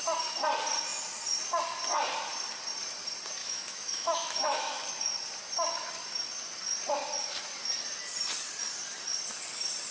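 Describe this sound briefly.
Rhinoceros hornbill giving short, repeated calls, about eight in all, some in quick pairs, over a steady high-pitched insect drone.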